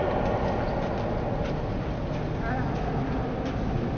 El Maarad, Tarablus, Libanon - Inside the unfinished Niemeyer Dome
Recorded with a PCM D-100